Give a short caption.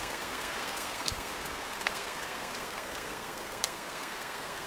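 Low, steady outdoor hiss with a few scattered faint ticks.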